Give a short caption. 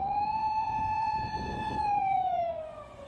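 A Japanese ambulance's two-tone hi-lo siren.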